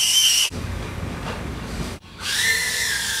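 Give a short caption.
Tiny brushless whoop motors (HappyModel EX1102 9000KV on 40 mm four-blade props) whining in flight, the pitch rising and falling with throttle.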